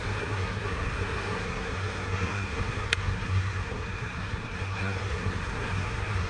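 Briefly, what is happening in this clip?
2009 Yamaha FZ6R's 600 cc inline-four engine running steadily at cruising speed.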